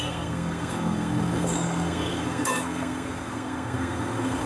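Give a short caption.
Metal spoon stirring spice-coated raw mango pieces in a glass bowl, clinking sharply against the glass several times.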